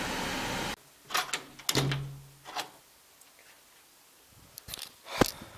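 About a second of steady noise that cuts off suddenly. Then a quiet small room with a few scattered knocks and clicks, a brief low hum about one and a half seconds in, and two sharp clicks near the end.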